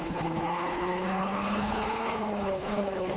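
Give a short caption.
Onboard sound of a Vortex RVXX 125cc two-stroke KZ shifter kart engine at racing speed, its note rising and falling over and over as it accelerates out of corners and drops off into them.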